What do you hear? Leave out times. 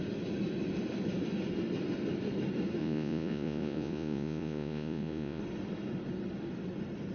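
Freight train rolling past.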